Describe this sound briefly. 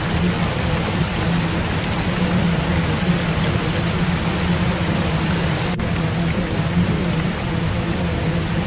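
Steady rain sound, an even hiss, with a low steady hum beneath it.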